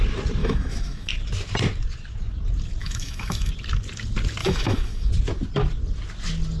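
Liquid poured from a plastic bottle onto a heap of charcoal lumps, dribbling and dripping, with scattered sharp clicks and taps, the loudest about one and a half and five and a half seconds in.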